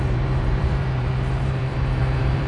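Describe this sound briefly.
Car engine running at a steady, unchanging pitch with road and tyre rumble, heard from inside the cabin while driving.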